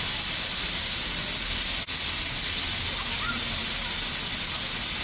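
Steam hissing steadily from a standing LMS Jubilee class 4-6-0 steam locomotive, with a momentary break about one and a half seconds in.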